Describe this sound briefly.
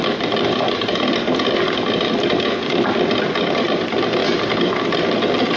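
Eggs rattling against a stainless steel pot and against each other as the water churns at a rolling boil: a fast, continuous clatter over the bubbling, with a few sharper clicks here and there.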